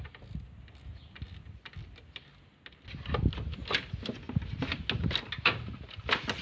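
Black plastic radiator fan shroud being worked loose and shifted in the engine bay, knocking and rattling against surrounding parts. A few light knocks at first, then a busy run of knocks and rattles from about two and a half seconds in, dying away near the end.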